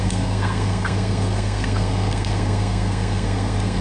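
A few faint, scattered clicks of a fingernail picking at the blue protective plastic film on a VR headset's lens as it is peeled off, over a steady low hum.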